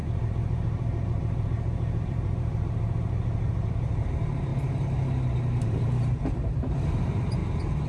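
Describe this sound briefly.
Heavy diesel semi-truck engine running at low speed, heard from inside the cab as a loud, steady low drone; its pitch rises and falls a little as the truck creeps forward in line.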